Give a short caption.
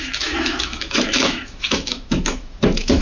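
Hands peeling and lifting small pieces of tape and paper off the plastic lid of a motorcycle top box: irregular light clicks, rustles and short tearing sounds.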